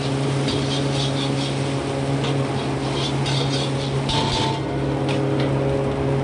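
Egg frying in oil in an iron wok while a metal ladle stirs and scrapes it, giving irregular bursts of scraping and sizzling. A steady low hum runs underneath.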